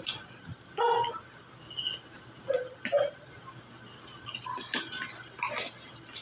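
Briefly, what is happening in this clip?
Crickets chirping in a steady high trill. Faint, short eating and handling noises come and go over it.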